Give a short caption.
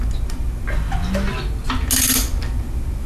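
Socket wrench on an LS V8's crankshaft bolt as the engine is turned over by hand in short strokes.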